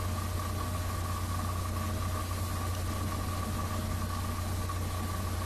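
Steady mechanical hum of a running motor: a constant low drone with a steady higher tone above it, swelling and pulsing slightly about halfway through.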